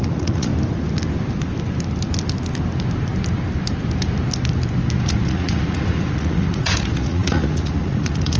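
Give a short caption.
Open wood fire crackling steadily.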